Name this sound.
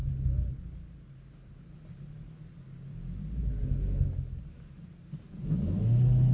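car engine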